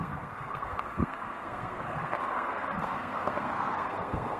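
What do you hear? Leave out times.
Handling noise of a video camera being lifted off its tripod and carried.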